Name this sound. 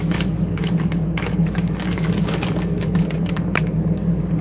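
plastic package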